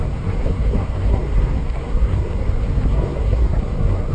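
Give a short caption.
Steady low rumble of a stopped car's engine idling, heard from inside the car.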